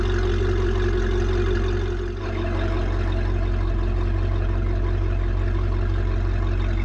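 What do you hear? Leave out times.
MerCruiser 5.7 V8 sterndrive engine idling steadily at operating temperature on a flush muff while descaling fluid is drawn through its cooling system.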